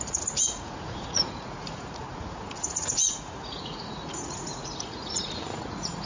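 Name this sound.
songbird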